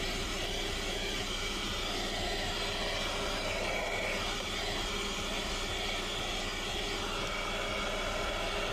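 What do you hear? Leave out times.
Piranha PVC 4005 cigarette-lighter-powered handheld car vacuum cleaner running steadily as its nozzle is worked over the car's floor carpet.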